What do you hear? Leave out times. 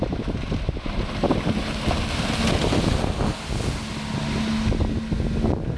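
Wind buffeting the microphone over open water.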